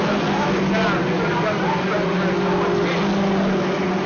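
A pack of Mini Stock race cars running together down the straightaway, their engines making a steady, even drone.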